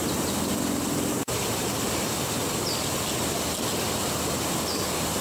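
Steady outdoor background hiss that drops out for an instant about one and a half seconds in, with two faint, short high chirps in the middle.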